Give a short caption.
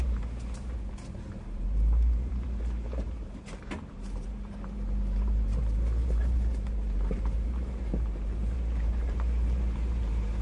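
Jeep Wrangler's 3.6-litre V6 running at low speed on a rough dirt trail, heard from inside the cabin as a heavy, steady low rumble, with a scatter of short knocks over the uneven ground.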